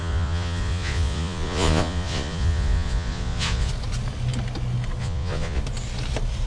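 Proton Iswara's driver door being opened: one loud clunk of the latch about one and a half seconds in, then a few small clicks and handling sounds over a steady low hum.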